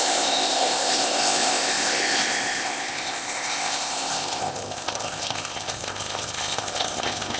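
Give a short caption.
Water running from a tap into a large metal cooking pot.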